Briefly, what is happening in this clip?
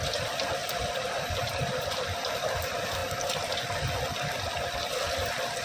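Pakora batter deep-frying in hot oil in a kadhai: a steady sizzle with scattered small pops and crackles.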